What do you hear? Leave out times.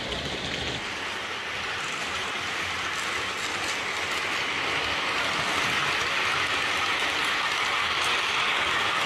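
Model electric locomotive and passenger coaches rolling along model railway track: a steady running and rolling noise with small clicks from the wheels on the rails.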